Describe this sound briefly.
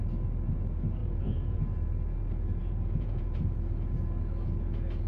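Interior of a FEVE series 2900 electric multiple unit running on narrow-gauge track: steady rumble and clatter of wheels on rails with a faint steady whine.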